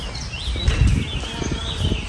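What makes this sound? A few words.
bird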